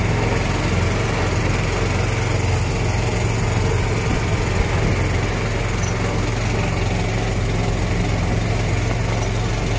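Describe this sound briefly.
Engine of a small tour boat running steadily while the boat is under way, heard on board as an even hum with a constant rush of wind and water noise over it.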